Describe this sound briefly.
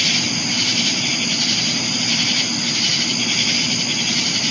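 Crickets chirping in a steady, pulsing night chorus.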